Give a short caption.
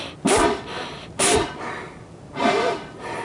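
Didgeridoo blown by a first-time player in short sputtering puffs.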